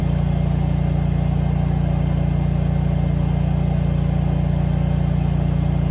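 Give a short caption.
Engine of a gas-powered pressure washer running steadily at a constant speed, with the hiss of the high-pressure water spray rinsing concrete.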